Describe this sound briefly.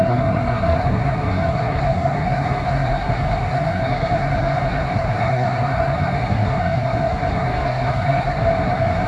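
Quadcopter motors and propellers whining in flight, picked up by a camera mounted on the airframe, with a low rumble underneath.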